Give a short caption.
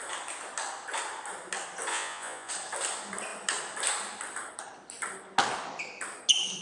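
Table tennis ball clicking off the bats and bouncing on the table through two rallies, a quick run of sharp ticks with short pauses between strokes, and short high squeaks in places.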